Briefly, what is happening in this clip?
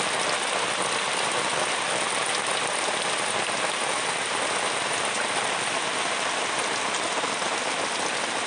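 Steady rain falling on leaves and foliage, with drops splashing into a pan of water.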